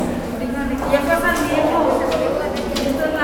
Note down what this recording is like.
In the civil registry offices. I made this recording on august 29th, 2022, at 2:25 p.m. I used a Tascam DR-05X with its built-in microphones. Original Recording: Type: Stereo, Esta grabación la hice el 29 de agosto 2022 a las 14:25 horas. Usé un Tascam DR-05X con sus micrófonos incorporados.